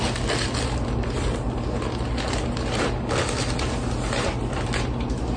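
Plastic packaging and clothing rustling and crinkling in irregular bursts as items are pulled out and unwrapped.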